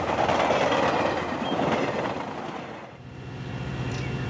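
Passenger train running along the track, a loud rushing rumble that dies away about three seconds in and gives way to a quieter, steady low hum.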